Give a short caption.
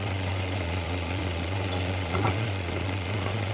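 JCB 210LC excavator's diesel engine idling with a steady low drone.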